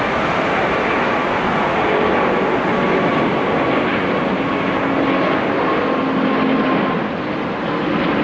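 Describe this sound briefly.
A Singapore Airlines Airbus A380's four Rolls-Royce Trent 900 jet engines at takeoff thrust: a steady, loud roar with a faint whine slowly falling in pitch.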